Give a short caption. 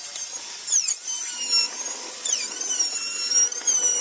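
A handheld electric router cuts along a curved wooden door arch. Its high whine repeatedly dips and recovers in pitch as the bit bites into the wood.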